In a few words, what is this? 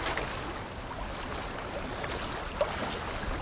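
bow wave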